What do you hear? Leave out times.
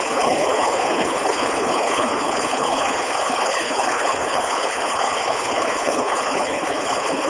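The Ginga overnight express train passing close by.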